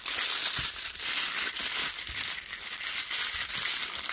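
Thin clear plastic wrapping crinkling steadily as it is worked off an eyepiece by hand, a dense crackle of many small clicks.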